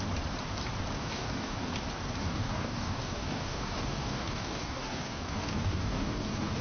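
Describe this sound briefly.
Steady rain falling with an even hiss.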